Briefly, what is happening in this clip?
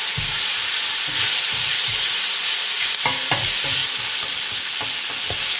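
Sliced onions sizzling in hot oil in a stainless steel pot, stirred with a spatula that scrapes and knocks against the pot.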